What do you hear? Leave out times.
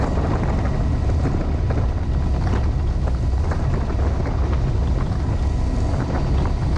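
Helicopter in flight with its doors off: loud, steady rotor and engine noise with wind rushing past the open cabin, and a thin steady whine above it.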